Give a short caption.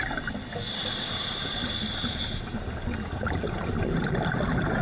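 Scuba diver breathing through a regulator, heard underwater through the camera's waterproof housing.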